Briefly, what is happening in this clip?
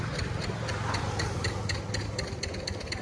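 Motor-vehicle traffic on the road.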